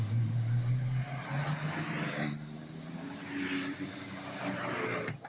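Car engines accelerating past one after another, the engine note rising in pitch about half a second in, with tyre hiss from the wet road. The sound drops off abruptly near the end.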